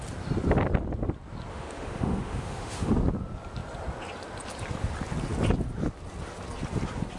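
Wind buffeting the microphone in uneven gusts, a low rumbling that swells and fades several times.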